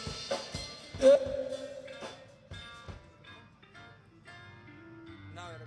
soundcheck in Trás-os-Montes
Portugal, 27 August 2010